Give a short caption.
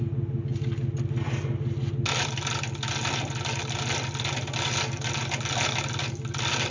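An engine running steadily.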